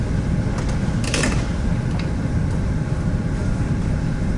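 Steady low room rumble and hum in a pause between talk and questions, with a brief rustle about a second in and a few faint clicks.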